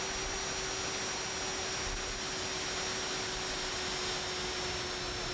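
Milwaukee cordless drill spinning up and then running steadily at one pitch, boring a long bit into the end grain of a wooden fence post. The drill is under heavy load, twisting hard in the hand.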